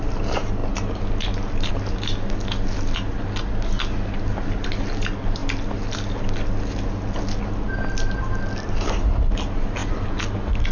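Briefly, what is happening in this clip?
Close-miked chewing and wet mouth clicks of a person eating rice with dal and soybean curry by hand, along with fingers squishing rice on a steel plate. A steady low hum runs underneath.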